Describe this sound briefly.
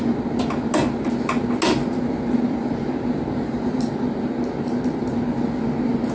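Small metal screws clicking against each other and against a screwdriver's tip as they are handled and fitted onto the bit: a dozen or so irregular sharp ticks.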